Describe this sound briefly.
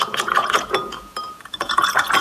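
Stirring rod clinking rapidly against the inside of a glass beaker as a water and surfactant solution is mixed. It comes in several spells of quick ticking.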